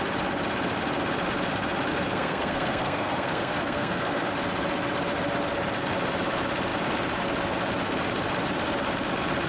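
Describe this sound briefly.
HIGHTEX 7201 single-head, 12-needle embroidery machine stitching at speed: a rapid, steady clatter of the needle mechanism.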